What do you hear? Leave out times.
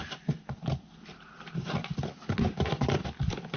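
Kittens scuffling in and against a cardboard box house: irregular clusters of thumps and knocks as paws swat and bodies bump the cardboard and the floor mat, with quiet gaps between bouts.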